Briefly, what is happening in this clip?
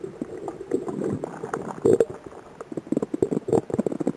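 Muffled underwater camera audio: water gurgling and sloshing against the housing.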